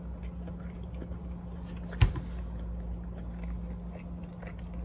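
A person chewing a hamburger with the mouth closed: faint, scattered wet mouth clicks over a steady low hum. One sharp click about two seconds in.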